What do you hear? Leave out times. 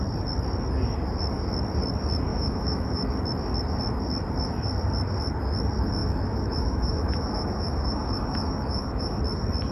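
Crickets chirping in a continuous, fast-pulsing high trill over a low steady rumble.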